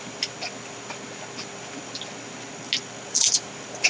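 Eating sounds from a Glico Giant Corn cookies-and-cream ice cream cone: a few faint mouth clicks, then a short cluster of sharp, crisp crunches about three and a half seconds in as the cone is bitten and chewed.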